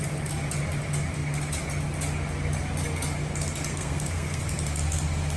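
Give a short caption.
Pressure washer running.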